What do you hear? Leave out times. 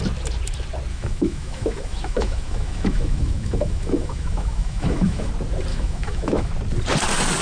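Small waves lapping and slapping against the hull of a drifting boat over a low wind rumble.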